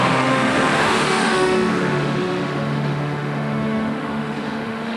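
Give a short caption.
Town street ambience with road traffic.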